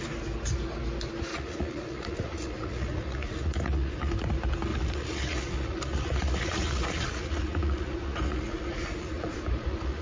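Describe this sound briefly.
Hand whisk beating cream cheese, butter and powdered sugar into icing in a bowl: irregular taps and scrapes against the bowl.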